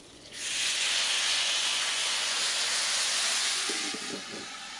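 Water poured onto a hot steel Skottle griddle, hissing loudly into steam as it hits the metal. The hiss holds for about three and a half seconds, then eases as a stainless steel dome lid is set over the potatoes to steam them.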